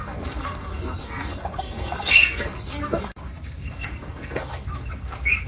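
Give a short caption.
Free-range chickens clucking, a stream of short calls.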